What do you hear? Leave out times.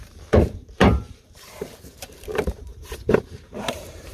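Dacia Logan's plastic wheel-arch liner being handled and pushed back into place.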